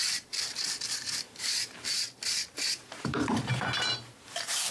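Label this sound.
scraping tool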